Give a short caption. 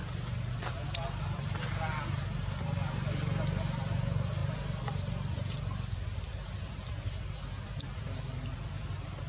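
Steady low outdoor rumble with faint, indistinct voices and occasional small clicks.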